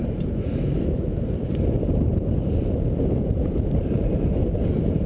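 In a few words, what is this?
wind noise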